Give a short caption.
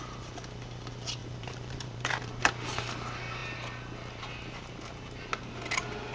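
Scissors snipping paper as a piece is trimmed around an envelope: short, scattered cuts with pauses between them, over a steady low hum.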